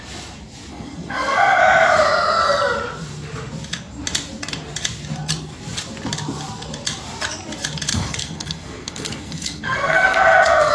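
A rooster crowing twice, each crow about two seconds long and dropping in pitch at the end. Light clicks and taps come between the crows.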